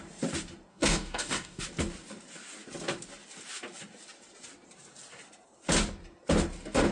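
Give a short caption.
Irregular knocks and bangs of metal chimney pipe being handled and worked on.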